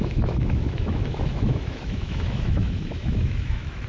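Specialized Turbo Levo electric mountain bike riding a dirt singletrack: wind buffets the camera microphone over a loud low rumble, with irregular knocks and rattles from the tyres and frame over bumps. It grows quieter near the end.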